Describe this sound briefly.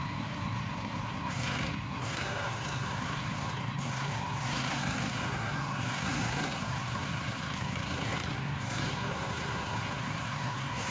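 Small single-cylinder 420cc gasoline engine of a mini excavator running steadily as the machine tracks and works its hydraulic boom.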